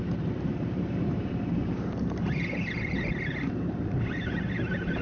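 Steady wind on the microphone and sea noise around a boat. From about two and a half seconds in, a fishing reel whirs in two spells of about a second each.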